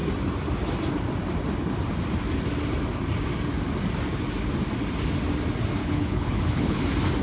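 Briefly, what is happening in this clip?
CSX freight train of autorack cars rolling steadily past a grade crossing, its wheels clattering over the rail joints.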